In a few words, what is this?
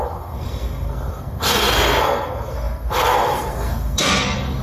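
breathing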